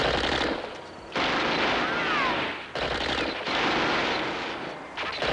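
Several bursts of automatic gunfire with short breaks between them.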